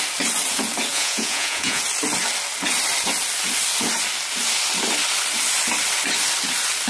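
A steel spoon stirring and scraping a dry semolina and moong dal mixture around a stainless steel pan, about two scrapes a second, over a steady frying hiss from the ghee and oil in the pan.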